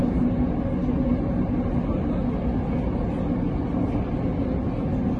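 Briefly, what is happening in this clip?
Moscow metro train running, heard from inside an open-gangway car.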